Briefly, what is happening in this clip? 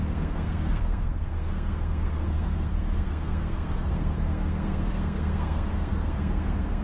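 Steady cabin noise inside a Toyota van driving through heavy rain: a low engine and road drone under a continuous hiss of rain and wet road.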